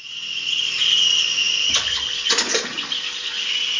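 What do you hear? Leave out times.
De'Longhi Caffè Treviso espresso machine's steam wand frothing milk in a mug.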